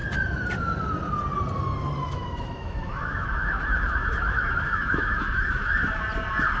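Emergency vehicle siren in city traffic: one slow wail falling in pitch, then switching to a fast warble about three seconds in, over a low traffic rumble.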